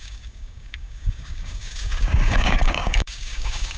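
Thin plastic carrier bag crinkling and rustling as hands handle it, loudest for about a second from around two seconds in, then cutting off suddenly. Softer rustle and handling noise otherwise.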